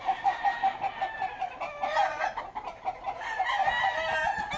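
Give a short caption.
Gamecock roosters crowing from their pens.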